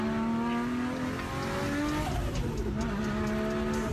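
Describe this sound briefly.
Turbocharged Nissan Skyline R34 engine pulling hard through the gears, heard from inside the cabin.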